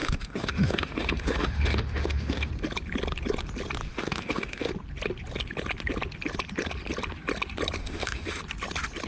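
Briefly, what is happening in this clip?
Dog lapping water from a small portable bowl: rapid, continuous wet lapping clicks.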